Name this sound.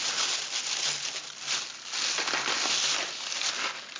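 snack packet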